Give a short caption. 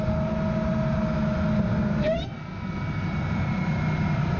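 Dodge Charger Hellcat's supercharged 6.2-litre HEMI V8 pulling under throttle, heard from inside the engine bay through a Legmaker cold-air intake: a loud supercharger whine over the engine's low drone.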